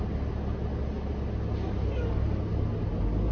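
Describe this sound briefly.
Interior of a 2006 New Flyer D40LF city bus under way: steady diesel engine drone and road rumble.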